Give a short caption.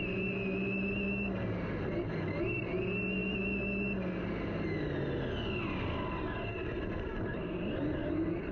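Onboard sound of a 1/8-scale 6S brushless RC monster truck on a full-throttle speed run.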